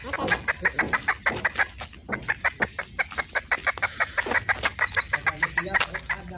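Junglefowl rooster clucking rapidly in a fast, even run of short sharp clucks, about five or six a second, thinning out near the end.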